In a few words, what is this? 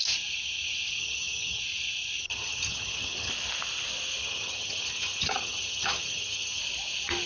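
bamboo poles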